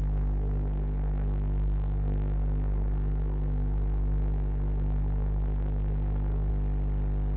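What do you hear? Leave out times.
Loud, steady electrical buzzing hum in the FPV drone's video-link recording, a fixed set of low tones that does not change at all while the drone lies still on the ground.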